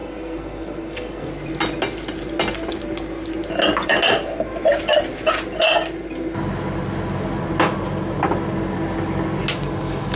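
Cutlery clinking against dishes: a run of sharp clinks, loudest four to six seconds in, then a few single clinks.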